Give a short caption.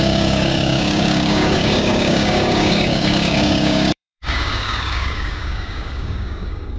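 Angle grinder with a flap disc grinding rusty steel, a loud, steady grinding noise over the motor's whine.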